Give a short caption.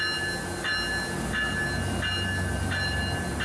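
Trains at a station.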